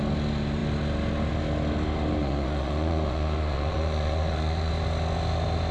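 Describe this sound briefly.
Side-by-side UTV engine running at a steady speed.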